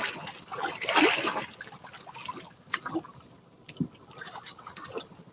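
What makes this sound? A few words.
water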